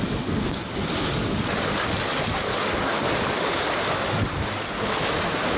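Wind buffeting the microphone and waves washing against a sailing catamaran's hulls as it pushes into a headwind through rough sea, with a single thump about four seconds in.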